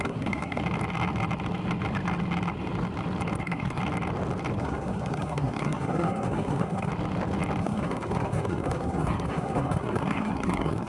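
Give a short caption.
Steady wind rush over the microphone and rolling rumble from a bicycle riding along a tarmac lane.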